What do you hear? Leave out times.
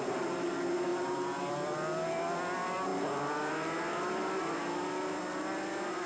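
Several 250cc two-stroke road-racing motorcycles at full throttle.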